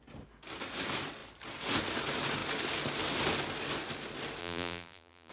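Rustling and crinkling as newly bought clothes are handled, a dense noisy rustle that starts about half a second in and stops about a second before the end.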